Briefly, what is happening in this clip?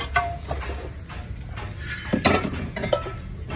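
Clay handi pots being handled on a concrete floor as their insides are smeared with oil: scattered knocks, clinks and scrapes of the earthenware.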